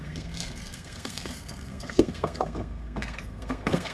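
Light clinks and taps of kitchen containers being handled, scattered, with a few sharper ones in the second half.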